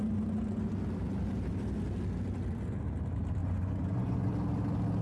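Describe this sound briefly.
Several 1960s Super Stock drag cars' V8 engines idling together in a steady, deep rumble as the cars creep forward.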